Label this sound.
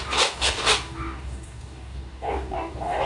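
computer mouse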